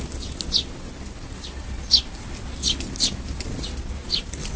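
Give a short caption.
Sparrows chirping at a feeder: short, high chirps in quick, irregular succession, faint.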